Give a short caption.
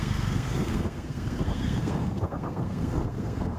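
Motorcycle engine running while riding along a hill road, with road and wind noise; the engine note shifts several times as the speed changes.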